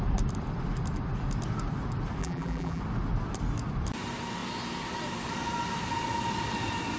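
Rumble inside a moving high-speed train, low and steady with a few light clicks. About four seconds in it cuts to a steadier hum beside a high-speed train standing at a platform, with a faint steady whine.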